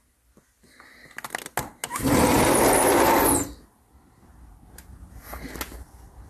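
Sliding glass patio door rolling along its track for about a second and a half, after a few clicks from its handle.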